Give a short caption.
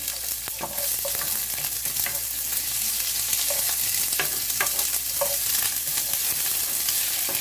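Chopped onion frying in oil in a nonstick pan.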